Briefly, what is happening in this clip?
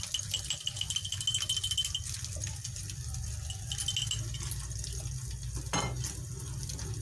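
Beaten egg frying in oil in a small frying pan on a gas burner, sizzling and crackling.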